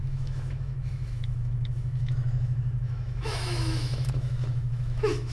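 Muffled, breathy whimpers through a gag: short nasal moans that drop in pitch, one about three and a half seconds in and another near the end, over a steady low hum.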